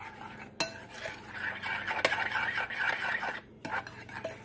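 Metal utensil stirring and whisking a runny egg mixture in a bowl: a wet scraping swish with a few sharp clinks against the bowl, busiest in the middle.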